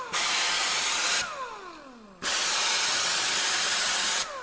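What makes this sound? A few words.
power tool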